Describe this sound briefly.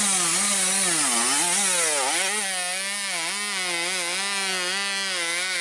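Two-stroke enduro dirt bike engine revving hard under load on a steep dirt climb, its pitch rising and dropping again and again as the throttle is worked, with several sharp dips.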